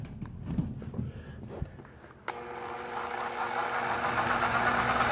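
Bauer 1641E-B SDS rotary hammer, plugged back in and switched on with its speed dial on one, the lowest setting: it starts about two seconds in and builds up over a couple of seconds to a steady run. Before it starts there are a few handling knocks and clicks.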